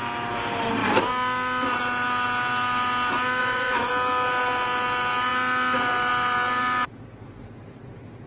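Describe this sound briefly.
Electric immersion blender running in a pot of cooked broccoli soup, puréeing it with a steady motor whine whose pitch dips slightly now and then as the blade meets the chunks.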